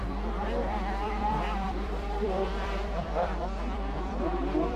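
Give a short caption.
Several motocross bikes heard from a distance: a thin, buzzing drone of engines whose pitch keeps rising and falling as the riders work the throttle around the track.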